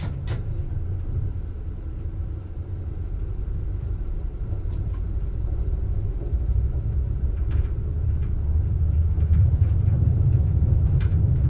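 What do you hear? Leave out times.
Class 648 (Alstom Coradia LINT 41) diesel multiple unit running along the line, heard from inside the driver's cab.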